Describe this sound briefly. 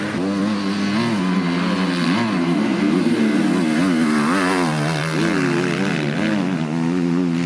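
Enduro motorcycle engines revving hard, pitch rising and falling over and over as the riders accelerate and shift gears through the turns of a dirt course.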